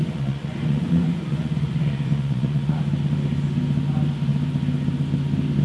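Rally car engine running steadily at low revs, a deep even drone that wavers slightly in the first second or so.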